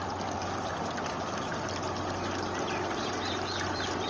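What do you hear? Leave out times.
Shallow water trickling over a tidal mudflat at low tide, a steady wash with no other sound standing out.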